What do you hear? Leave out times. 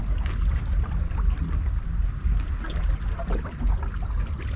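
Water trickling and lapping among shoreline rocks, an irregular wash of small splashes over a low steady rumble.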